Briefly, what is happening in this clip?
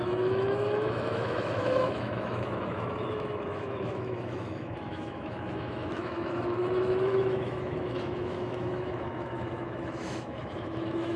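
Sur-Ron X electric dirt bike under way. Its motor whine glides up and down in pitch as the bike speeds up and slows, over tyre hiss on wet pavement.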